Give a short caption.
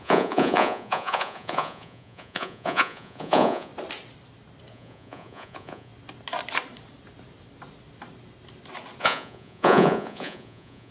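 Thick plastic shin armor being trimmed by hand with a cutter: irregular crisp clicks and crunches as the blade bites through the plastic, coming in bunches with short pauses between.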